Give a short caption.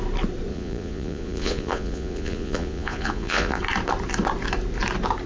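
A Goldendoodle biting and chewing a piece of carrot.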